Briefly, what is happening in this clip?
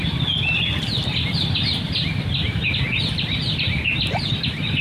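Small birds chirping repeatedly over a steady low background rumble.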